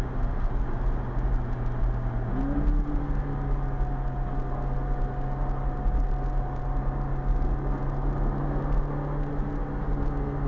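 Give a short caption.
Ferrari 458 Spider's V8 engine running under way, heard from the open cockpit with the top down and wind noise.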